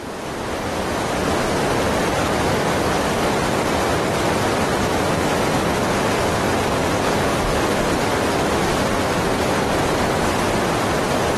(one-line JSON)
{"title": "L'Aigle, France - La Risle à l'Aigle", "date": "2014-02-13 14:36:00", "description": "Rivière La Risle, qui coule au centre de l'Aigle", "latitude": "48.77", "longitude": "0.63", "altitude": "202", "timezone": "Europe/Paris"}